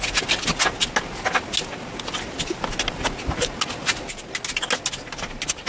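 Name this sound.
engine parts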